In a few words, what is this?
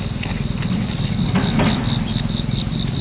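insects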